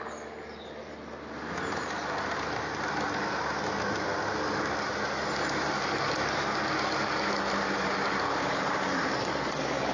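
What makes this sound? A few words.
model train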